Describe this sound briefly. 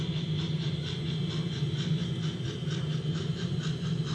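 Model Climax geared steam locomotive running on a model railroad.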